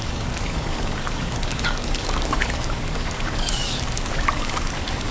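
Steady rushing noise like pouring water, with a few faint clicks and a brief high chirp about three and a half seconds in.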